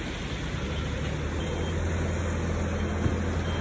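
A motor vehicle engine running nearby with a steady low hum, over general street traffic noise.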